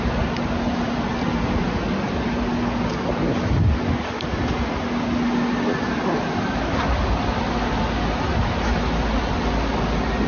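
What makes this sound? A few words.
ventilation fan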